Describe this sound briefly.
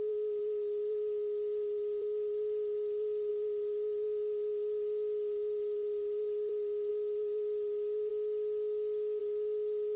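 Broadcast line-up test tone: a single steady pitch sent with colour bars so that receiving sites can check that the feed's sound is coming through.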